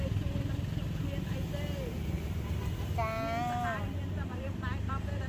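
A woman talking over a steady low background rumble.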